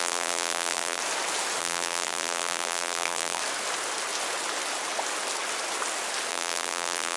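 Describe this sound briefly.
Steady heavy rain: a dense, even hiss of falling rain, with scattered sharper drop hits.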